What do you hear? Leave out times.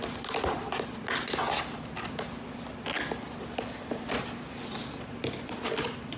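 Cardboard box being opened by hand.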